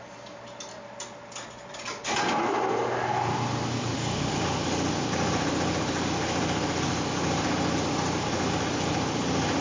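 Automatic orchestrion's vacuum pump switching on about one and a half seconds in, after a few faint clicks, rising in pitch as it spins up and then running steadily with a rush of air and a low hum, the vacuum system getting ready to play.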